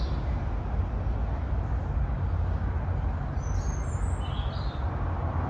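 Steady outdoor hiss with a low rumble underneath, and a few short bird chirps: one at the start and two more about three and a half to four and a half seconds in.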